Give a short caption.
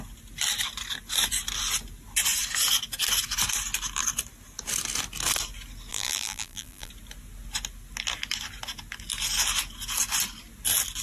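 A small square of origami paper being folded and creased by hand: quiet, irregular rustling and crinkling with small sharp clicks as the folds are pressed and shaped.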